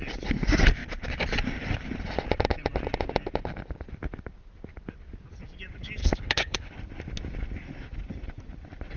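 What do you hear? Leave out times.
Handling noise from a handheld camera rubbing and knocking against the cabin lining of a small boat as it is moved about, with indistinct talk mixed in.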